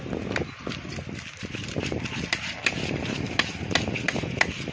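A knife chopping through big fish on a cutting block: irregular sharp strikes, about one or two a second, over low voices and background chatter.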